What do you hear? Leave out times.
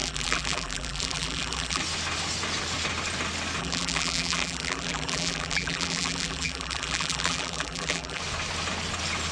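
Steel chain harrow links rattling and clattering continuously as they drag over tilled soil, heard close up, with the John Deere 4020 tractor's engine running steadily underneath.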